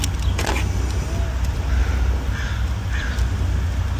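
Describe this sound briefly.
Handling of a borescope camera's coiled cable.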